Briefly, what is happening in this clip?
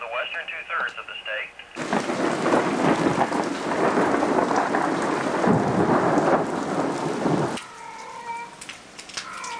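A weather forecast voice, thin and muffled as if played through a small speaker, announcing thunderstorms.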